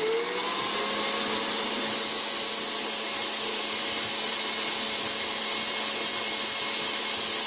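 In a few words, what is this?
stand mixer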